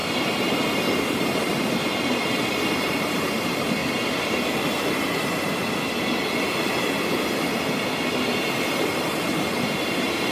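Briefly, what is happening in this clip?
Coal freight train's hopper wagons rolling steadily past, the wheels clattering over the rails with a continuous high-pitched squeal over the rumble.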